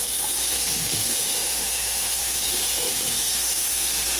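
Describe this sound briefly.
Kitchen faucet running into a stainless steel sink while a long-haired cat is rinsed under the stream.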